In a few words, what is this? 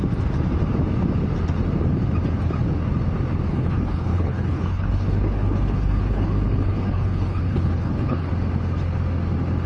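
vehicle engine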